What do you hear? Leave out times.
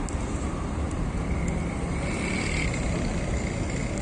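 Outdoor street ambience: a steady rumble of road traffic.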